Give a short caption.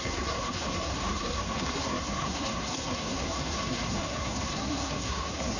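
Freight cars of a CSX manifest train rolling past in the rain: a steady noise of wheels on rail mixed with the hiss of rain.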